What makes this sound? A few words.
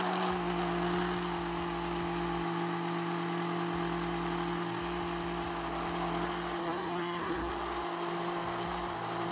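stick blender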